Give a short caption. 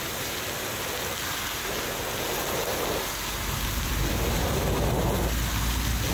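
A person blowing on the embers of a small wood fire under a cast-iron pan to revive it.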